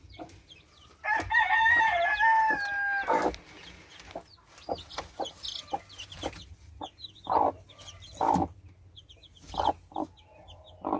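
A rooster crows once, a call of about two seconds starting a second in. Then comes a run of short clucks from a game hen brooding her chicks, with faint high peeps.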